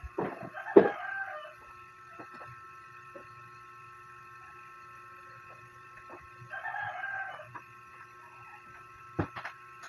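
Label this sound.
rooster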